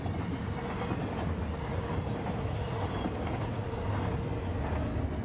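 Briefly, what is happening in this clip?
Double-stack intermodal freight train rolling past at speed: a steady rumble of the wheels on the rails with repeated clicking and a steady hum.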